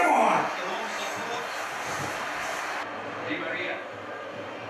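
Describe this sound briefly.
Man and boy shouting and cheering a goal.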